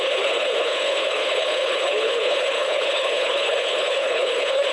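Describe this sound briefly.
Steady, even rushing noise with no breaks or changes, and a faint high steady whine above it.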